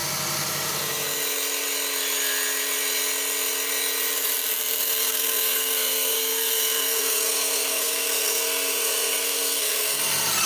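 Benchtop bandsaw running steadily while resawing a block of curly mango wood, a steady whine with a cutting hiss. A deeper hum drops out about one and a half seconds in and comes back near the end.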